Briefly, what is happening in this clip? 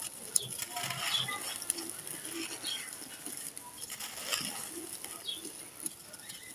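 Dry red sand-cement chunks crumbling and fine dusty sand sifting through hands: many small gritty crackles and rustles.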